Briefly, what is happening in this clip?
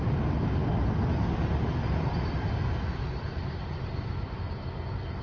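Passenger train running, a dense rumble from the wheels and track.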